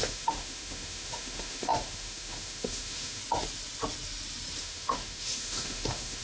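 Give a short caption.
Slotted turner scraping and knocking against a wok while stir-frying ground meat.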